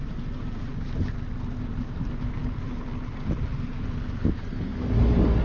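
Small fishing boat's motor running steadily under way, with wind on the microphone. About five seconds in the sound grows louder with a heavier low rumble.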